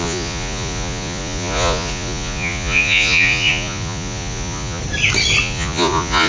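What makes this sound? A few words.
birds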